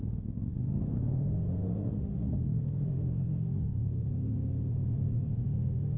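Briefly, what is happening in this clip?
A vehicle engine running while on the move.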